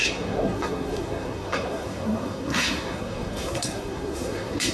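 Metal spoons clinking and scraping against plates of rice as people eat, about half a dozen short, sharp clinks roughly a second apart.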